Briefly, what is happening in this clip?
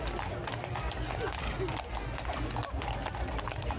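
Horses' hooves clip-clopping at a walk on a paved street, with a crowd's voices chattering.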